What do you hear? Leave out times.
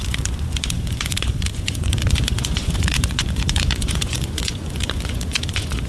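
Fire crackling as an upright piano burns.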